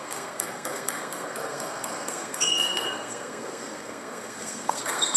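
Table tennis ball in play: light, quick ticks early on, then a few sharp clicks of the celluloid ball off bat and table near the end, over the low noise of a sports hall.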